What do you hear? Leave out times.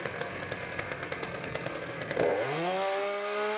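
Poulan Pro 380 two-stroke chainsaw running at idle.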